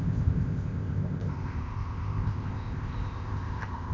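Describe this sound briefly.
Steady low rumble of road and engine noise inside a moving car's cabin at highway speed.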